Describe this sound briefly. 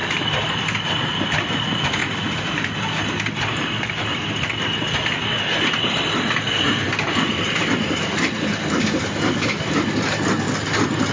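Old 24 hp single-cylinder horizontal diesel 'black engine' running steadily under load, belt-driving a flour mill (atta chakki): an even, rapid run of knocks from the engine over a steady low hum from the flywheels, belt and mill.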